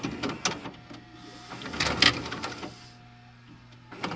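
Videocassette recorder mechanism clicking and clattering over a steady electrical hum, with a motor whir. There is a heavier mechanical clatter about two seconds in and another loud run of clunks just before the end.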